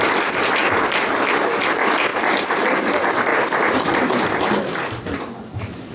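Audience applauding and cheering for an entertainer's entrance, the clapping thinning out and dying away over the last couple of seconds.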